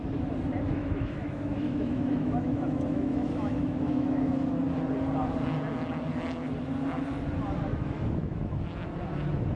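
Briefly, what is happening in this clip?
Several BMW E36 3 Series race cars' engines revving hard, their notes overlapping and rising and falling as the cars accelerate, lift and change gear through a corner.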